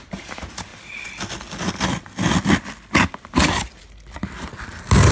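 Scissors scraping and cutting along packing tape on a cardboard box, with scattered scrapes and taps. A loud rough rustle of under a second comes near the end.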